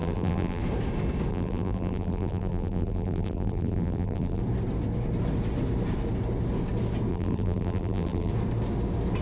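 HBU-20 diesel locomotive running steadily, heard from inside its cab: a loud, even low drone of the engine and rolling train, the train moving slowly.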